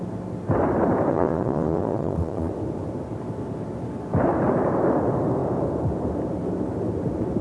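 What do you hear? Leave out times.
Cannon firing a 21-gun salute.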